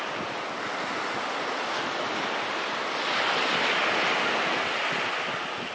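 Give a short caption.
Surf breaking and washing up onto a sandy beach.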